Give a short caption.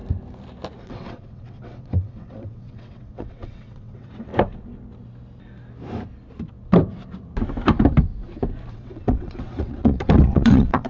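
Hands-on installation clatter: metal mounting rails knocking together and being set down, heavy battery cases shifted into place, and scattered clanks and knocks.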